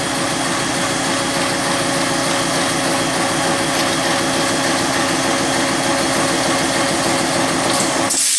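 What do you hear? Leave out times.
WDM-3A diesel-electric locomotive's ALCO 16-cylinder engine running as it approaches slowly, growing steadily louder.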